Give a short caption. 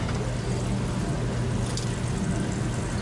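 Food sizzling on a hot charcoal grill, a steady hiss, with a few light clicks of metal tongs against the pan.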